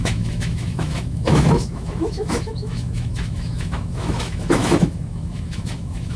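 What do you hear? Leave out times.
Cardboard panels knocking and scraping against a plastic ride-on toy vehicle as the cardboard shell is fitted onto it.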